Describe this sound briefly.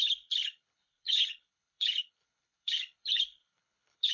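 Budgerigars chirping.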